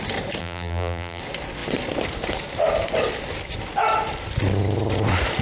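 Bicycle rattling and clicking as it rides over a rough dirt road, with short irregular knocks. About five seconds in comes the loudest sound, a drawn-out, wavering call of about a second.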